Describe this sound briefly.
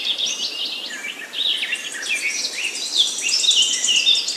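Songbird singing in long phrases of quick squeaky whistles and chatter mixed with high buzzy trills.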